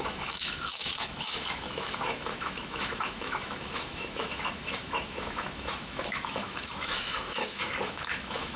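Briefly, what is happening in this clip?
Close-miked eating of grilled chicken with chilli sambal: steady chewing and biting.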